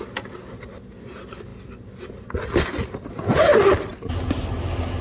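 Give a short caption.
Someone pulling on winter coveralls and boots: zippers being pulled, clothing rustling and boots scraping on a concrete floor.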